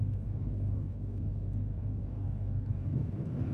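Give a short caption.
Motorcycle engine running at a steady cruise, with road and wind noise.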